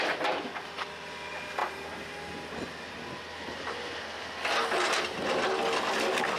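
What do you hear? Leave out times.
Komatsu PC55MR mini excavator's diesel engine running steadily under load, with four bursts of clattering and scraping as the steel bucket digs into and shifts a pile of broken concrete and stone rubble.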